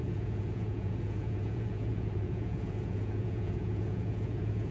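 Combine harvester running steadily under load while cutting soybeans, heard inside the cab: a constant low engine hum with the threshing and separating machinery going underneath.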